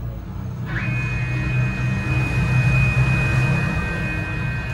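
NEMA 17 stepper motors turning the acme lead screws of a 3D-printed CNC foam cutter during a movement test. About half a second in, a high steady whine rises in pitch as the motors ramp up, holds for about four seconds, then falls as they ramp down near the end.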